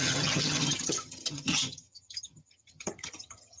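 Water poured from a plastic scoop into a fish tank, splashing for about two seconds and then tailing off into drips. A light knock follows about three seconds in.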